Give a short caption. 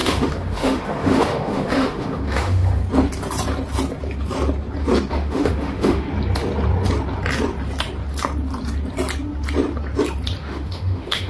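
Two people biting and chewing chocolate-coated wafer bars close to the microphone: many short, crisp crunches follow one another at an uneven pace.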